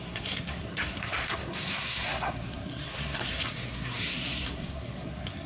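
Paper sheets handled and slid across a desk while a new worksheet page is laid down: a few sharp clicks and taps in the first second and a half, a brief rustle about two seconds in, then a softer sliding rustle.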